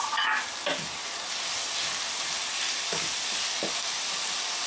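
Chopped onion and grated carrot frying in butter in a pan, sizzling steadily, with a wooden spatula stirring and scraping against the pan a few times. The sizzle gets a little louder after about a second and a half.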